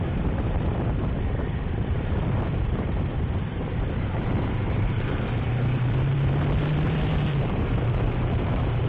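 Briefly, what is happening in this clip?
Motorcycle engine running at speed on a circuit, with heavy wind rush over the onboard microphone.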